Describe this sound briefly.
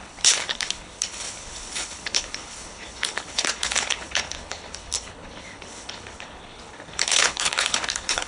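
A packaging bag crinkling as it is worked open by hand, in irregular bursts of crackling.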